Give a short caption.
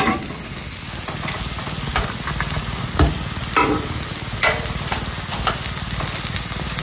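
Vegetable fritters sizzling as they fry on a griddle on a wood cookstove, with sharp clicks and scrapes of a metal spoon and spatula on the bowl and griddle.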